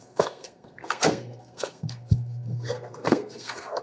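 Cardboard product box being opened by hand: the seal broken and the lid flap lifted, giving a string of scrapes, rustles and light knocks, the loudest nearly one and a half seconds in.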